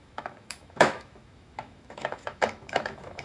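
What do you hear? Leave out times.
Scissors snipping the rubber bands that hold a toy figure in its clear plastic packaging tray: a string of irregular sharp clicks and snips.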